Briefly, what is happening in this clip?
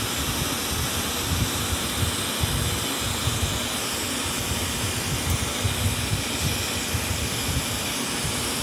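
Bench-mounted glassworking torch burning with a steady hiss while a borosilicate glass sculpture is heated in its flame, with a low, uneven rumble under the hiss.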